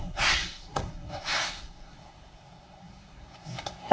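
Soft handling noise from the plastic HVAC heater box as the blend door assembly is set back in: two short scraping hisses, a small click about a second in, and another click near the end.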